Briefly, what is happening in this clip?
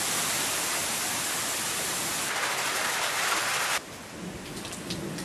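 Heavy thunderstorm rain pouring down, a dense steady hiss.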